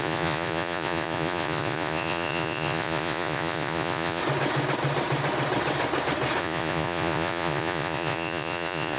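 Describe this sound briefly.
CNY E960 portable embroidery machine stitching out a design: a fast, steady clatter of needle strokes as the hoop carriage steps the fabric along.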